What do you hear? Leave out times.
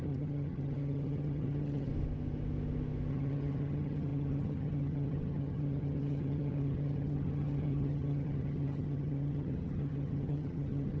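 Running sound of a KiHa 47 diesel railcar heard on board: the underfloor diesel engine drones steadily over the rumble of wheels on rail.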